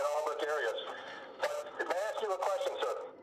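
A man's speech over a phone call, heard through the phone's speaker, stopping a little before the end.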